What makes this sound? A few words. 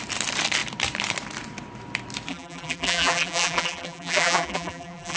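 foil wrapper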